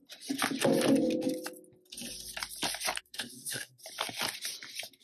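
Crinkling and rustling of plastic banknotes and a clear plastic binder envelope being handled, with one sharp click about a second in that rings on briefly.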